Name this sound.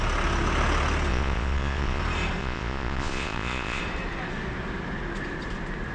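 road traffic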